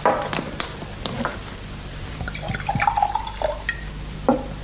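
Whisky being poured from a bottle into glasses, with a few sharp clinks of glass on glass.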